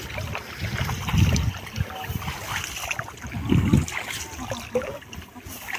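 Footsteps wading through shallow muddy water, each step splashing, with the heaviest splashes about one and a half seconds in and again about three and a half seconds in.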